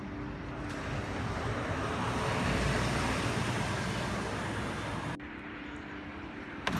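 Tour coach driving past close by, its engine and tyre noise swelling to a peak and then cutting off suddenly. Quieter street traffic follows, with two sharp clicks near the end.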